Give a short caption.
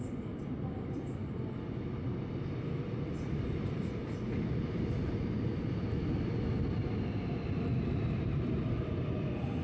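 Seoul Subway Line 6 train entering a station and braking to a stop: a rumble of wheels on rail with a motor whine that falls in pitch as the train slows.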